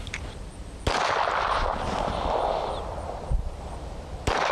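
Two shots from a Phoenix Arms HP25 .25 ACP pistol, about three and a half seconds apart, each a sharp crack trailing off over about a second.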